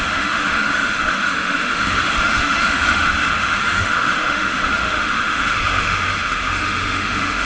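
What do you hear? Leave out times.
Single-cylinder Briggs & Stratton engine of an SAE Baja off-road buggy running under throttle while driving over a dirt track, its pitch rising and falling as the driver works the throttle.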